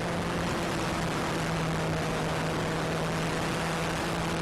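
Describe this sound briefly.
Brushless electric motor and propeller of an RC Super Cub running at a steady high pitch, heard from the plane's onboard camera under a dense rush of wind noise.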